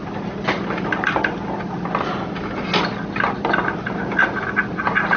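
Hands handling SATA cables inside a PC case: irregular soft clicks and rubbing of the plastic-jacketed cables against each other and the case, over a faint steady hum.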